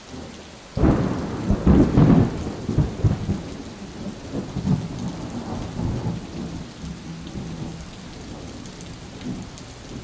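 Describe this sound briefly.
Steady rain.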